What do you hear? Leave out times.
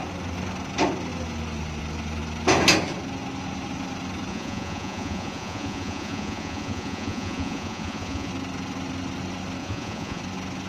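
Komatsu PC200 long-reach excavator's diesel engine running steadily, its note shifting for a while as the hydraulics swing and lift the boom.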